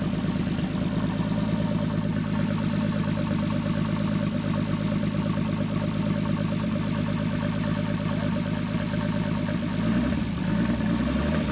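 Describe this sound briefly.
BMW E30's turbocharged M50TU straight-six running.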